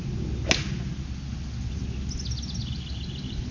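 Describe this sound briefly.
Golf club striking a ball off the grass.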